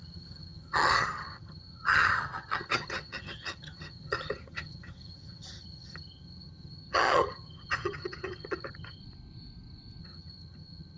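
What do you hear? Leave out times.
A woman crying into her hands: four loud gasping breaths, with runs of small wet clicks between them.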